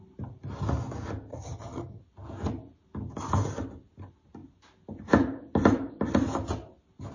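Pencil drawing on a tape-covered wooden block: a series of about ten scratchy strokes, some short and some lasting most of a second, with short gaps between them.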